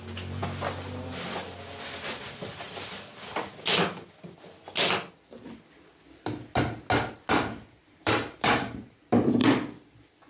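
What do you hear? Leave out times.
Pneumatic nailer firing into a hardwood frame: a series of sharp shots, a few spaced out early.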